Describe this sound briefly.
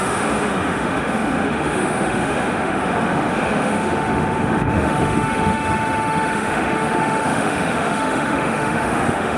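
Eurocopter EC155 B1 helicopter running on the ground with its main rotor turning: the steady whine of its twin turboshaft engines over the rotor noise.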